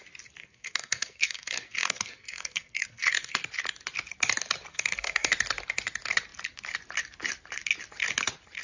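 Crunchy food being chewed: a rapid, irregular run of crunches and clicks.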